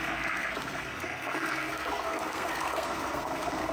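Ceramic toilet flushing: a strong rush of water swirling down the bowl, tailing off near the end. It is a powerful flush, likened to a floodgate release.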